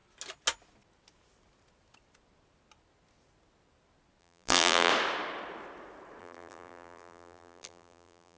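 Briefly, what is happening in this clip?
Scattered clicks and knocks of a gun and gear being handled.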